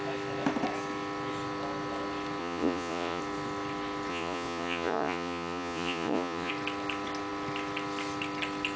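A cat lapping milk from a stainless steel bowl, heard as small wet clicks that become quick and regular, about three or four a second, in the second half, with a few louder knocks against the bowl. A steady electrical hum runs underneath throughout.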